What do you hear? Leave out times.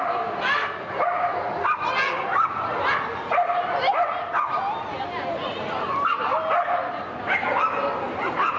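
A dog barking and yipping repeatedly on an agility run, with people's voices in the background.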